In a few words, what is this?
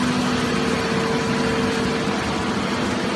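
hydraulic baler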